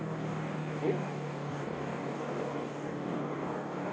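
Motorcycle engine running at a steady cruising speed, a level drone, with wind and road noise over it.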